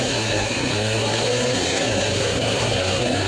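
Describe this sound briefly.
Honda Africa Twin XRV750's V-twin engine running at low revs as the motorcycle crawls along a busy street, with the sound of other traffic around it.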